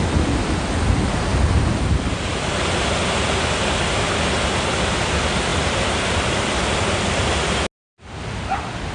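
Creek whitewater rushing over rocks and a small waterfall, a loud steady rush of water. It cuts off abruptly near the end and comes back quieter.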